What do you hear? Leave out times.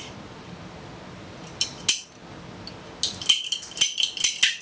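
Hand tool working on PEX pipe, a PEX cutter or cinch crimping tool, giving bursts of sharp metallic clicks and snaps: one click.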